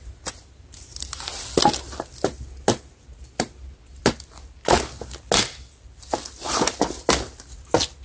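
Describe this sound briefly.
A small hatchet chopping a branch on the ground: a string of sharp wooden chops.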